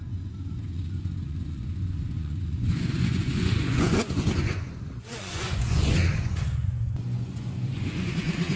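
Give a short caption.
Polaris RMK Pro snowmobile's two-stroke engine revving up and down several times.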